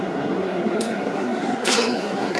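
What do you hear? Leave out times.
Stick (arc) welder at a low current setting, the electrode's arc crackling and sizzling in irregular spurts as it lays a weld on thin steel, over the welder's steady hum.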